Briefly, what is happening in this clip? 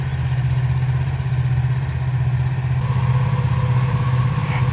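ATV engine running steadily at low revs, a continuous low hum as the quad crawls over rock ledges.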